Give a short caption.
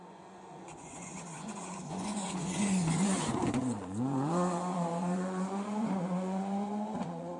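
Rally cars, among them a Ford Fiesta and a Škoda Fabia, accelerating hard out of a hairpin one after another: three loud passes, each with the engine revving up and down through gear changes before fading, with tyre squeal as the cars slide through the bend.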